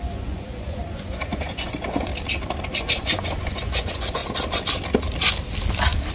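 Coca-Cola fizzing with rapid crackles as baking soda is poured into the bottle, the reaction foaming up and spraying out of the neck near the end.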